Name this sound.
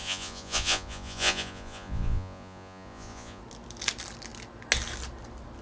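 foil wrapper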